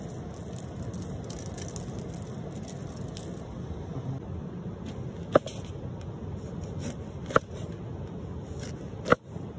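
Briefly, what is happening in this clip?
Cleaver chopping through a lemon onto a wooden cutting board.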